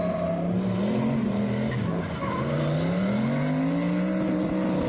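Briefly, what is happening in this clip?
A drift car's engine revving up and down over and over as the car slides sideways.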